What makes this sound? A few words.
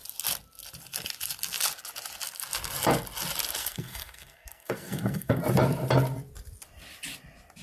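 plastic packet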